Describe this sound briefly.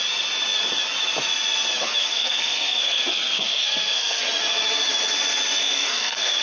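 Roomba robot vacuum running.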